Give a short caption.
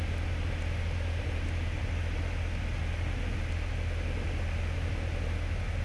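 Piper PA-28 light aircraft heard from inside the cockpit, a steady low drone of engine and airflow that does not change. The throttle is closed for a simulated engine failure during a glide approach.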